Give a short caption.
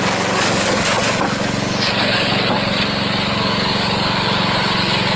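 Riding lawn mower engine running steadily at a constant pitch.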